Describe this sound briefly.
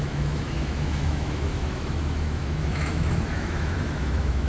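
Street traffic noise: a steady low engine rumble and hum.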